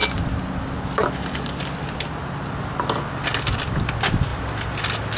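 Scattered light clicks and knocks of hand work on a car cylinder head and its valve parts on a wooden bench, with one sharper knock about a second in and a quick run of clicks near the end.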